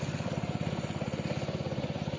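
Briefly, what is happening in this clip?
Small engine of a wooden boat running steadily at an even speed, a constant rapid put-put drone, as the boat moves across calm water.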